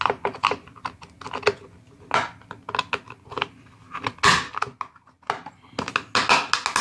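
Plastic clicks and taps as the snap-on cover of a Sinbo electric kettle base's connector housing is handled and pressed into place, with the loudest click about halfway through and a quick run of clicks near the end.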